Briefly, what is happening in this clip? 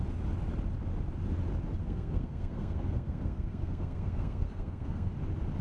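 Motorcycle riding at about 60 km/h: steady engine drone and road noise, with wind rushing over a helmet-mounted microphone.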